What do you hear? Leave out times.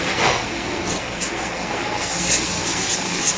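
Marker pen writing on a paper sticky note.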